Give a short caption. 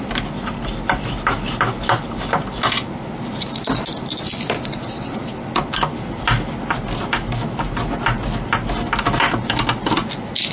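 Phillips screwdriver backing out the drive-mounting screws from the steel base of a network video recorder: scattered small metallic clicks and taps of the screwdriver and the loose screws.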